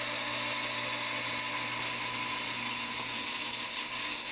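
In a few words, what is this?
kinetic sculpture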